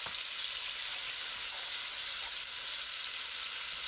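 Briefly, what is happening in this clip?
Turkey neck pieces frying in hot oil in a pot: a loud, steady sizzle, with a few faint knocks.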